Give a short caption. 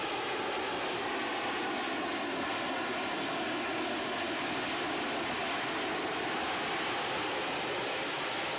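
AV-8B Harrier's Rolls-Royce Pegasus turbofan holding the jet in a low, slow hover: a loud, steady jet roar.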